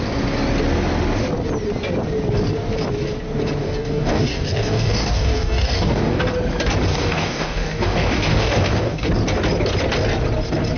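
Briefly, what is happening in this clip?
Garbage truck's engine and hydraulic packer running, with a whine that rises and falls several times as the packer cycles through the hopper. Wind buffets the microphone.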